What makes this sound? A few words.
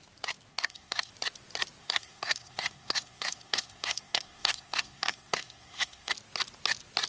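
knife whittling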